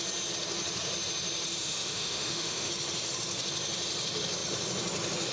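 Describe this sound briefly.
Helicopter running on the ground with its rotor turning, a steady loud engine hiss and whine.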